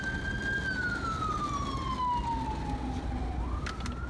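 Fire truck siren on its wail, heard from inside a car: a held high tone glides slowly down over about three seconds, then sweeps quickly back up near the end.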